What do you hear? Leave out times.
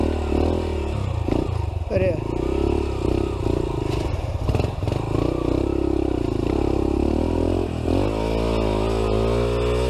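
Off-road motorcycle engine being ridden hard on a dirt trail, its revs rising and falling continually with throttle and gear changes. Occasional knocks and rattles come from the bike over rough ground.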